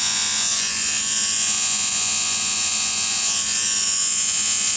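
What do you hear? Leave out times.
Custom-built tattoo machine buzzing steadily as it runs needles into skin.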